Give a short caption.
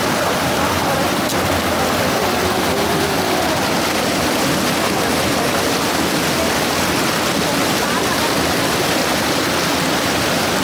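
River water rushing steadily over rocks and through small rapids and cascades.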